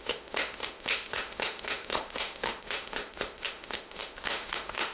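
Tarot cards being shuffled by hand: a steady run of quick soft slaps, about four or five a second.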